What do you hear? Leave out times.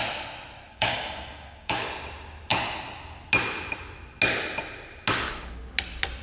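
A hammer striking a steel chisel into stone.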